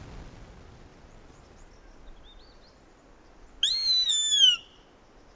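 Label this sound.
deer call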